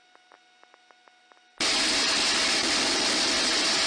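Helicopter rotor, engine and wind noise heard through a crew member's voice-activated intercom headset mic. It cuts off sharply at the start, leaving low hum and faint rapid clicks, then comes back loud and abrupt a little under two seconds in as the mic opens again.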